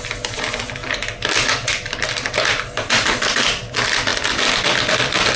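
Plastic packet of instant pudding mix crinkling as it is squeezed and shaken to empty the powder out, a fast irregular crackle that grows busier about one and a half seconds in.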